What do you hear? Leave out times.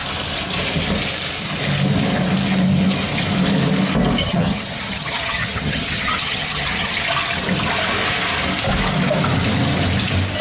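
Kitchen faucet running hard into a pan of pumpkin leaves in a stainless steel sink while hands swish the leaves to rinse them.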